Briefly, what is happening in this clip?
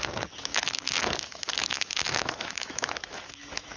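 Irregular rustling and crinkling, with a faint short low call recurring a few times.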